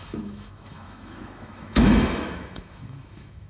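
The rear tailgate of a 2017 Jeep Wrangler Unlimited is slammed shut once, about two seconds in, with a sharp bang that dies away over about a second. Quieter handling noises come before it.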